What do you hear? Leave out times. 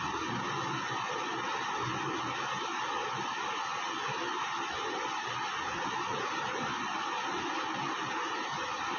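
A steady, even rushing noise that does not change, with no speech.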